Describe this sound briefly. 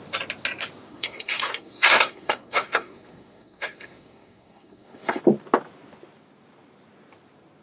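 Clicks and knocks of a Remington 700 bolt-action rifle in .308 being loaded and handled.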